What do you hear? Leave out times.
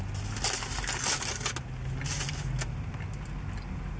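Aluminium foil around a burrito crinkling in several short crackly bursts as it is peeled back, over a steady low hum.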